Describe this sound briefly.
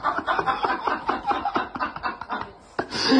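Someone laughing in quick, breathy pulses.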